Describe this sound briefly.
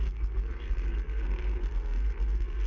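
Wind rumbling on the microphone of a moving bicycle, with tyre noise on asphalt underneath.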